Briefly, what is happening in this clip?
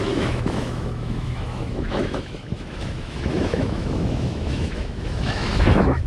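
Wind rushing over the camera microphone while a snowboard carves through powder snow, swishing in surges with each turn.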